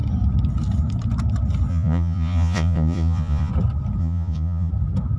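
Car driving on a snow-covered road, heard from inside the cabin: a steady low rumble of engine and tyres with a faint steady tone, scattered small clicks and one sharper knock about three seconds in.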